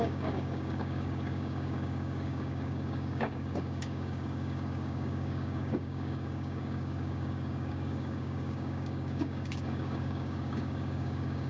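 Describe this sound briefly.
A fishing boat's engine running steadily, a constant low hum.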